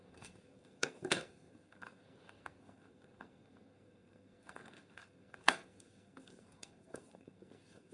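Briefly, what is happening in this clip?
Kitchen knife sawing through the crust of a rye loaf on a plastic cutting board.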